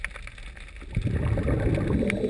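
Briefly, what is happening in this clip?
Underwater sound in a camera housing: faint scattered clicks.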